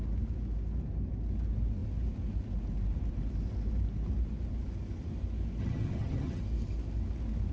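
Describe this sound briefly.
Low rumble of a car driving on wet roads, heard from inside the car.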